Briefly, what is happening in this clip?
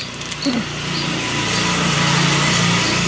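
A motor vehicle passing in the street.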